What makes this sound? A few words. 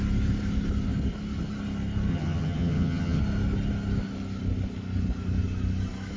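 ATV engine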